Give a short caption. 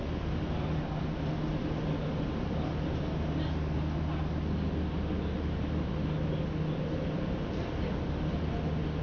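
Steady low machinery hum at an aerial tramway boarding station, a constant deep drone that neither rises nor falls.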